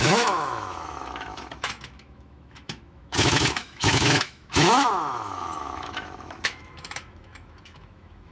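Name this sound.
impact wrench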